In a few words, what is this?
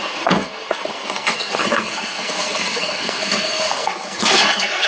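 bangs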